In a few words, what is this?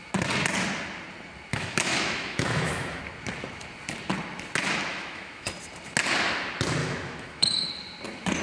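volleyball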